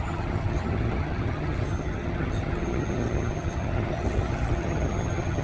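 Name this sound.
city ambience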